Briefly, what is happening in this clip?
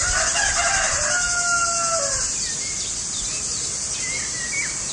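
Farmyard ambience: a steady high-pitched insect buzz with scattered small-bird chirps.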